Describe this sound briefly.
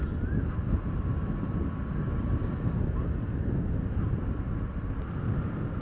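Motorcycle riding at a steady cruising speed: the engine running under a constant low rush of wind buffeting the microphone.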